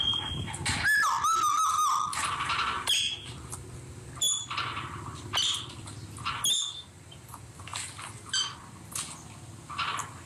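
Rosy-faced (peach-faced) lovebirds calling: a rapid, irregular series of short, sharp chirps and squeaks, with a wavering warble about a second in.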